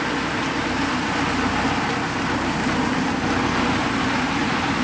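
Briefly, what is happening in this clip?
Rotary snow blower on a snow-clearing vehicle throwing snow, its heavy diesel engine and the blower running steadily as one loud, even rush of noise, with the engine of a truck waiting alongside.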